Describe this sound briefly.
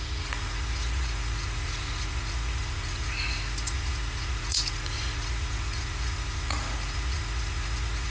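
Steady low hum of background room noise.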